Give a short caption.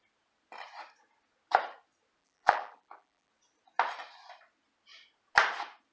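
Chef's knife slicing through russet potatoes and striking a plastic cutting board.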